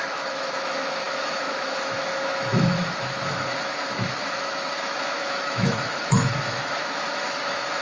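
A DC shunt motor running up toward speed as its three-point starter handle is eased across the contacts: a faint, steady hum with a thin steady tone. A few soft knocks come between about two and a half and six seconds in.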